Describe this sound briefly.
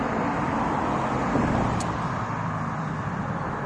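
Road traffic: several cars passing along the street, the tyre and engine noise swelling and fading as each goes by.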